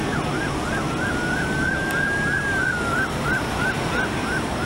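Emergency vehicle sirens: one in a fast yelp of about three sweeps a second, over a second siren in a slow wail, with a steady rumble of highway traffic beneath.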